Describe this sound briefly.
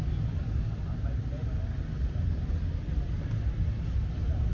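Outdoor city street ambience: a steady low rumble with faint distant voices.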